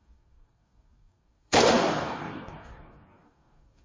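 A single rifle shot about two seconds in, firing a hand-loaded round; the report dies away over roughly a second and a half as it echoes off the surrounding woods.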